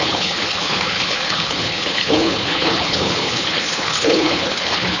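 Onion, ginger and tomato masala frying in oil in a pot, giving a steady, even sizzle.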